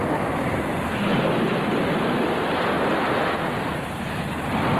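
Loud, steady rushing noise with no clear tone or rhythm, easing off near the end.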